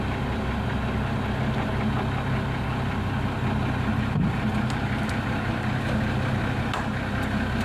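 An engine idling steadily, with a single low thump about halfway through and a sharp click a couple of seconds later.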